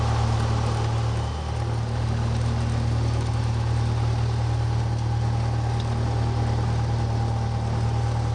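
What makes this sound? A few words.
aircraft engine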